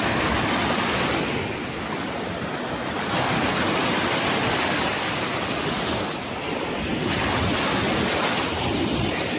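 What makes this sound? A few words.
waves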